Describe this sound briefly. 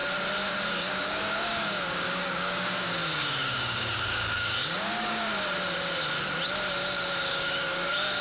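Electric motors of a small RC aircraft whining loudly close to its onboard camera, the pitch wavering up and down with the throttle over a rush of wind noise.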